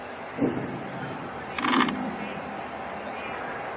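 Indistinct, off-microphone voice of a woman in the audience asking a question, faint under a steady hiss, with two short louder sounds about half a second in and at two seconds.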